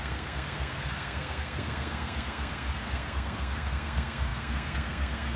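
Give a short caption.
Wind buffeting the microphone in a fluctuating low rumble, over a steady background of city traffic.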